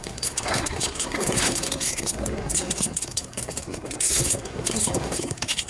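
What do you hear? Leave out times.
A bunch of keys jangling and clinking as they are handled, in a run of irregular metallic clicks.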